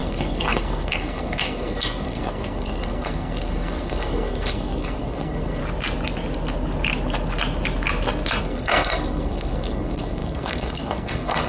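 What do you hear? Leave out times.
Close-up chewing and crunching of crispy fried chicken, with scattered sharp crunches as it is bitten and chewed.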